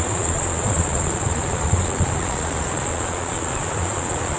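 Steady high chirring of insects, with a low rumble of wind on the microphone beneath it. A short pitched sound comes near the end.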